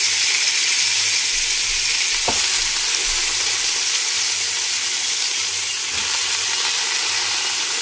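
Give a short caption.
Garlic frying in hot oil in a metal pot as squash leaves, vine tips and blossoms are added: a steady, even sizzle.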